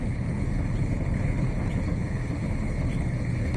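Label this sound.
boat engine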